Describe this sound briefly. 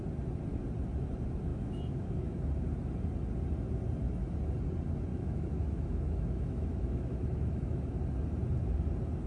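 Bus driving along a highway, heard from inside the passenger cabin: a steady low rumble of engine and road noise.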